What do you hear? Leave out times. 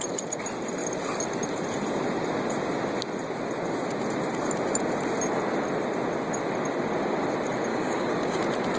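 Steady rushing beach noise from surf and wind on a phone microphone.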